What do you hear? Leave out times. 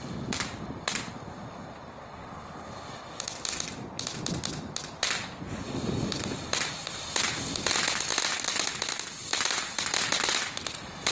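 Cannon 'Flying Ants' firework fountain burning with a hiss and rapid, irregular crackling pops.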